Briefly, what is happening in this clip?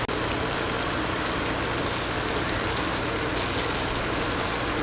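Fish simmering in sauce in a pan, making a steady sizzling hiss, with a low steady hum underneath.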